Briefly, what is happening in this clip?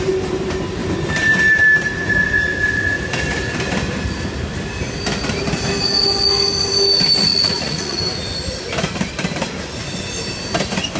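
Freight train cars rolling past at close range: steady wheel-on-rail noise.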